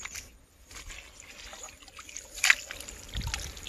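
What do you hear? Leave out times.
Water splashing as a hooked tilapia thrashes at the surface and is pulled out of the pond.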